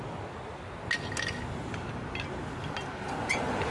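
A few light metallic clicks and clinks of brake hardware being handled at the front caliper bracket of a 2006 Lexus RX400h, with worn-out pads just removed, over a steady low background rumble.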